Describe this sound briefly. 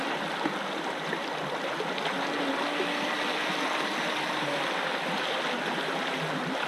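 Shallow mountain stream rushing over a stony bed: a steady, even rush of water.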